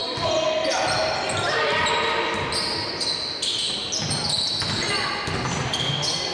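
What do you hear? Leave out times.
A basketball bouncing on a wooden gym floor during play, with voices calling out, echoing in a large sports hall.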